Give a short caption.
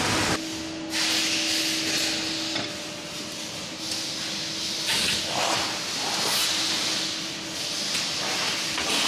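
Tire inner-tube splicing machine at work: a steady electric hum with repeated short hisses of air as its clamps work.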